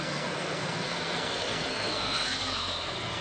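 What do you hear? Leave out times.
Fire engine sirens: several overlapping wails rising and falling in pitch, with a fast warbling yelp mixed in. A loud wail peaks and slides down.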